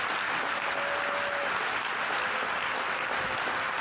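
A large crowd applauding steadily in a big hall. Two faint held tones sound over it, one about half a second in and a second shorter one a little later.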